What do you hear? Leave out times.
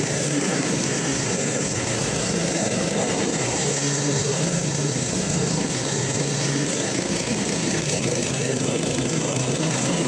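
John Deere 112 lawn tractor's Kohler single-cylinder engine running steadily while mowing.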